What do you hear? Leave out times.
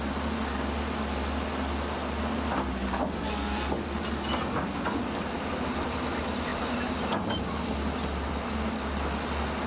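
SHANTUI SD13 crawler bulldozer pushing stone and dirt: a steady low diesel engine drone under load, with rattling steel tracks and occasional sharp clanks of rock against the blade.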